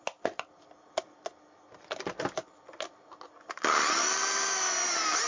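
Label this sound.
power drill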